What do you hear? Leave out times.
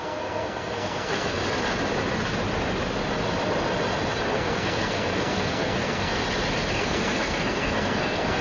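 Horn of a CSX GE ES40DC locomotive sounding a long blast as the train approaches.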